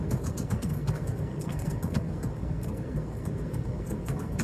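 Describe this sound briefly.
Typing on a computer keyboard: irregular runs of key clicks, over a low steady hum.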